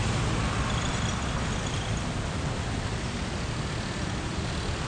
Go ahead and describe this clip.
Soundscapes > Urban
Binondo, Manila Philippines
The oldest Chinatown outside China hums with the rhythm of woks, bargaining voices, and footsteps weaving through tight alleys. Filipino and Chinese cultures blend in a sensory symphony of food and trade. Specific sounds you can hear: people chatter, bargaining voices, and vehicle sounds, and more.
Binondo, Field-Recording, Filipino-Chinese, Jeepneys, Manila, Market, People, Street, Urban, Vehicles